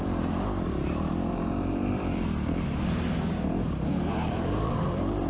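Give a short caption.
Dirt bike engine under race load, its revs rising and falling again and again as the throttle is worked on and off.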